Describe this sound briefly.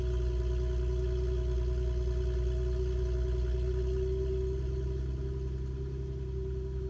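Car engine idling steadily, heard at the exhaust tailpipe, with a deep, even exhaust note.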